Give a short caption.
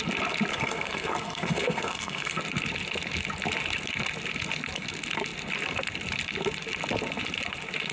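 Underwater coral reef ambience: a steady watery hiss full of dense crackling clicks.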